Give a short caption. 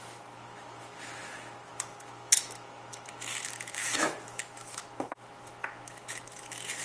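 Irregular clinks, taps and clattering of small hard objects being handled and set down on a hard surface, with a couple of longer scraping, rustling bursts, over a steady low hum.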